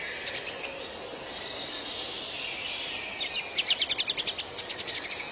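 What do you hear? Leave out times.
Several birds calling and singing over a steady background hiss: clusters of chirps, fast trills and runs of quick sweeping whistled notes come and go throughout.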